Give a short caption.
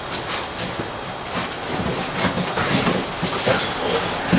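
A Boston Terrier and an English Bulldog playing rough together.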